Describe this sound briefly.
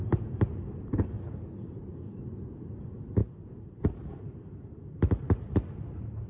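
Aerial fireworks shells bursting: irregular clusters of sharp bangs, several in quick succession at times, over a steady low rumble between them.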